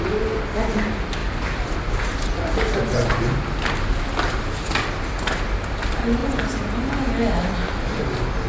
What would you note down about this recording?
Cahors, Pont Valentré / Cahors, the medieval Valentré Bridge.